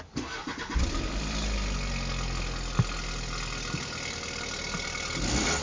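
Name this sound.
car engine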